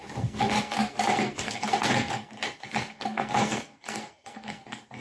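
Markers being mixed together by hand, a rapid, irregular clatter of plastic clicks.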